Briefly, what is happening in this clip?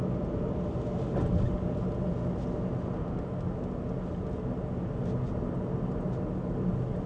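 Car interior driving noise: steady engine hum and tyre road noise heard inside the cabin.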